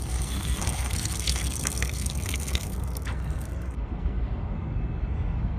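Water spraying from a handheld nozzle onto grass: a hissing spray with spattering drops that stops about four seconds in. A steady low rumble runs underneath.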